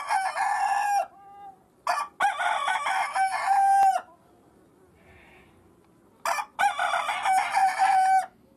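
Rooster crowing: the end of one crow, then two full crows a few seconds apart, each finishing on a long held note.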